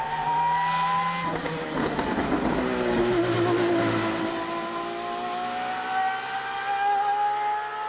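Aston Martin Valkyrie's Cosworth 6.5-litre V12 at high revs under hard acceleration. After a short break and drop in pitch about one and a half seconds in, the note climbs steadily as the car goes past and away.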